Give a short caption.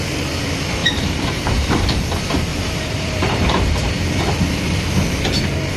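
Kobelco hydraulic excavator's diesel engine running steadily under load while the bucket works under a steel frame, with several sharp metal clanks and knocks as steel strikes steel.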